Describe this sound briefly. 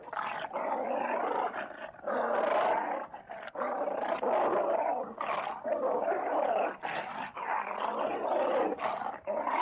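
Dogs growling and barking without pause, sharp barks and snaps breaking through a continuous snarl.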